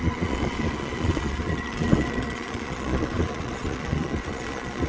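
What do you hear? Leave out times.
Marina fuel pump motor humming steadily while a boat is being filled with gas, with an irregular low rumble underneath.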